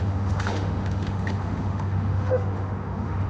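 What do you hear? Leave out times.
Water lapping and trickling against a kayak hull, with scattered small clicks and knocks over a steady low hum.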